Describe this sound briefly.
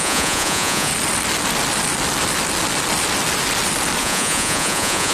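Honda Bros single-cylinder motorcycle ridden at about 115–120 km/h: a loud, steady rush of wind over the microphone mixed with engine noise, holding even throughout.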